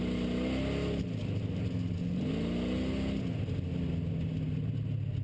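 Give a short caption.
Hobby stock race car's engine heard from inside the car, running loud. Its pitch falls and climbs again several times as the throttle is lifted and reapplied.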